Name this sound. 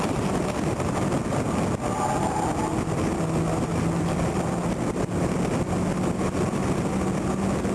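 race car engine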